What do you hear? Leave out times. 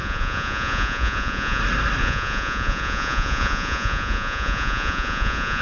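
Wind rushing over a helmet-mounted camera on a moving touring motorcycle, with the engine and road noise running underneath.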